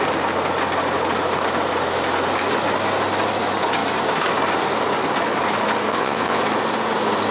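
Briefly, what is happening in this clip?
Extec S-5 mobile screening plant running as it sieves soil: a steady, dense rattling of the vibrating screen over its diesel engine's hum, with a Cat 950H wheel loader's diesel engine working in the mix.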